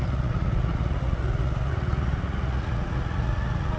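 Bajaj Avenger 220's single-cylinder engine running steadily at low speed, heard from the rider's seat as the motorcycle rolls along.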